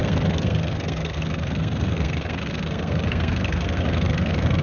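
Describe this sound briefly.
Radial engines of North American T-28 Trojan trainers idling as they taxi, a steady rough low drone.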